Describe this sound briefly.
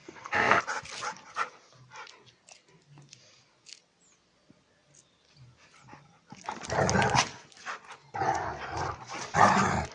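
A German Shepherd and a smaller dog play-fighting, growling and barking in irregular bursts.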